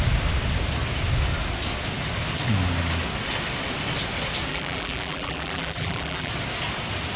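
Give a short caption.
Heavy rain falling steadily in a thunderstorm, with individual drops ticking sharply on nearby surfaces.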